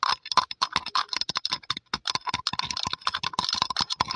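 Long polished fingernails tapping and scratching on a microphone's metal mesh grille, close to the mic: rapid, uneven clicking taps with a brief gap just after the start.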